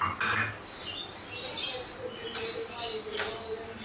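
A few sharp knocks of a utensil against a metal cooking pan, the loudest about half a second in, with short high bird chirps in the background.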